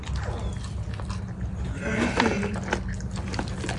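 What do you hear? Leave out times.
Great Pyrenees eating dry kibble: irregular sharp crunches and clicks as its teeth break the pellets, over a steady low hum.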